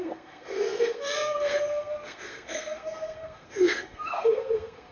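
A dog crying out during a convulsive seizure: breathy, strained cries, two of them held on one steady pitch for about a second each, then shorter cries that fall in pitch near the end.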